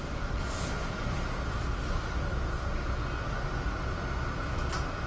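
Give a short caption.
Steady low rumble of background noise, with a few light clicks.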